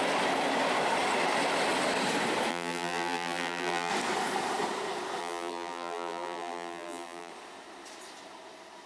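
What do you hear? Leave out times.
Indian Railways electric multiple-unit local train passing close at speed.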